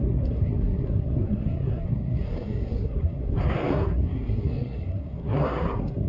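Wind buffeting a GoPro HD Hero2's microphone on a moving bicycle, a steady dense rumble. Two short louder hissing swells come about three and a half and five and a half seconds in.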